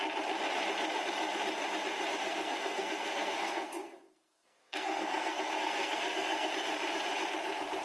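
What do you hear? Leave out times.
Small metal lathe cutting a screw thread under power.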